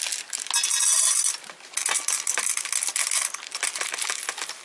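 Dry cat food poured from a plastic container into a stainless steel bowl: a rattling rush about a second in, then scattered clinks of pieces against the metal.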